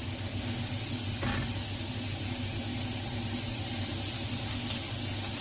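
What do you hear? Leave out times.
Diced meat sizzling steadily in a hot nonstick frying pan over a steady low hum.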